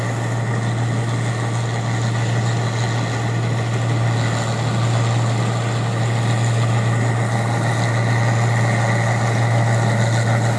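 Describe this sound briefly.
New Holland 8060 combine harvester running as it cuts rice: a steady, deep drone of its diesel engine and threshing machinery.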